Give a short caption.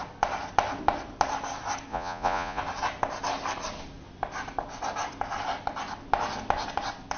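Chalk writing on a chalkboard.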